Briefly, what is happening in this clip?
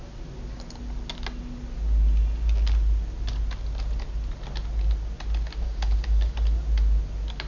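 Typing on a computer keyboard: scattered, uneven keystrokes over a low rumble.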